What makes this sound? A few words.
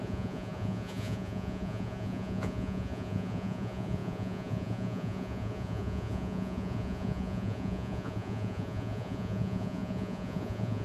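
hum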